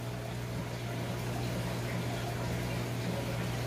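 Aquarium equipment running steadily in a fish room: a constant low hum under the fizz of bubbling water.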